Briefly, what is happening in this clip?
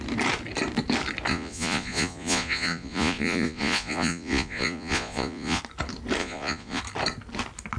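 Close-miked mouth sounds of chewing and biting crusty garlic bread: irregular crunches and wet chewing.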